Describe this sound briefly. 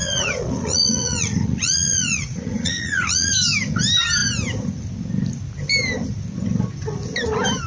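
A litter of very young kittens mewing.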